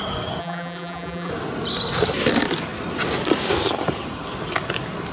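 Metal forks clinking and scraping against plates during a meal. A quick cluster of sharp clinks comes about two and a half seconds in, followed by a few lighter taps.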